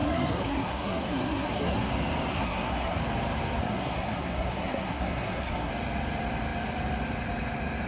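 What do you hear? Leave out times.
Inside the cabin of a Kawasaki–CRRC Qingdao Sifang CT251 MRT train braking into a station. The running noise slowly eases as the train slows, and faint whining tones fall in pitch.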